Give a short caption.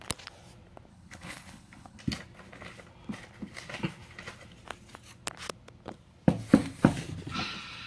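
Scattered clicks, taps and paper rustling from paper cutouts being handled.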